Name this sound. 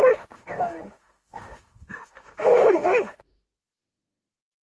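dog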